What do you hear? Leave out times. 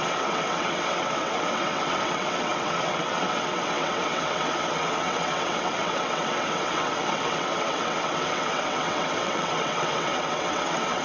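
MAPP gas hand torch burning with a steady, even hiss, its flame held on a brass fitting to melt the old solder joint so the copper line can be pulled apart.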